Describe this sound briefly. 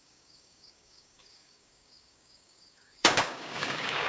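Insects chirping in a steady pulsing rhythm.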